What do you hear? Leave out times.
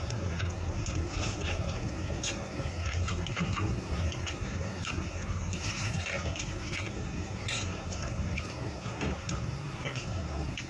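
Chopsticks clicking and scraping against a bowl while someone eats, a scatter of sharp light ticks.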